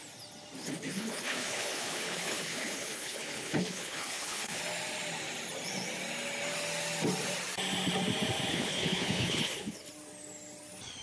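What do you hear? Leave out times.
Corded electric drill boring holes through a wooden board, running in a series of bursts that start and stop, its motor pitch dipping as the bit bites into the wood.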